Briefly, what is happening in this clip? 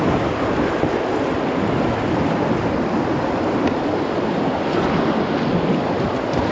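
Whitewater of a river rapid rushing steadily around the kayak, with some wind buffeting the microphone.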